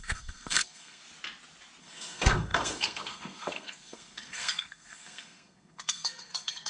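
Clicks, knocks and light rattles of a metal lamp shade being handled and hung on a wall mount, with one heavier thump a little over two seconds in and a brief metallic ringing near the end.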